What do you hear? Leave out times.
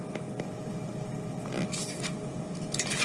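Paperback picture book being handled and its pages turned.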